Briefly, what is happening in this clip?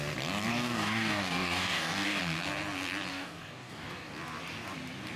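Several 250cc motocross bikes racing, engines revving hard, with the pitch rising and falling over and over as riders open and close the throttle. The sound swells and fades as bikes come past one after another.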